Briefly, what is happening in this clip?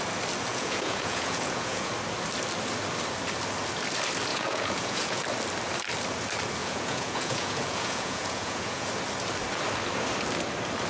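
Chicken feet sizzling steadily on a wire grill over coal briquettes, with a few sharp knocks along the way.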